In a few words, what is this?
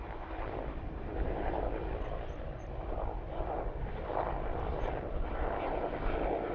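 engine drone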